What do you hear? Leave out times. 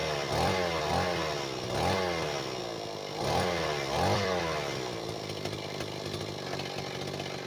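Old Echo backpack brush cutter's small two-stroke engine running.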